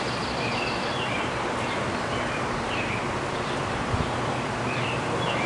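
Steady outdoor background noise with faint, short bird chirps scattered throughout.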